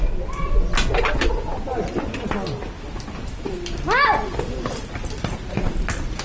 ukhrul district Manipur, Indien - village square chingjeroj
village square chingjeroj at morning
[olympus ls1]